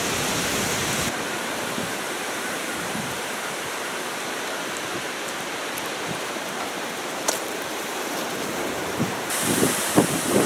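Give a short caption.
Storm wind rushing steadily, a broad even hiss.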